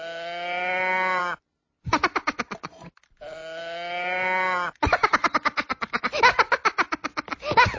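A cow-in-a-can 'moo can' toy lets out two long moos, one at the start and one about three seconds in. Between them a Minion giggles, and from about four and a half seconds in he breaks into a long fit of rapid laughter.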